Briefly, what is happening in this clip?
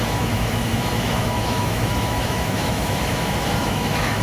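Machinery of an automated industrial glove-washing line running.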